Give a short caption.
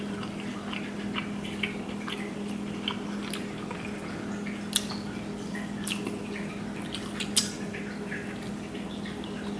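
Close-up eating sounds: wet biting and chewing of a sauce-covered corn cob, with sharp cracks and snaps as snow crab leg shells are broken apart by hand, over a steady low hum.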